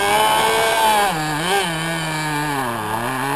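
Small two-stroke glow engine (an SH .07 nitro car engine converted for a model plane) running on the ground. It comes in suddenly, settles lower after about a second and a half, and its pitch wavers up and down.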